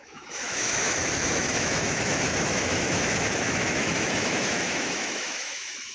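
Sea waves breaking and washing up the gravel shore: a broad rushing swell that builds about half a second in, holds for a few seconds and fades away.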